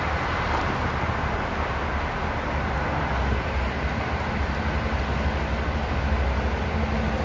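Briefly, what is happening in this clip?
Wind rumbling and buffeting on a phone microphone over a steady haze of outdoor traffic noise.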